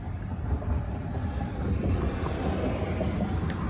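Uneven low rumble of wind buffeting the microphone, with a few faint handling clicks.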